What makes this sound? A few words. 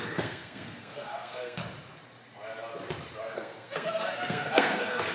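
pool noodle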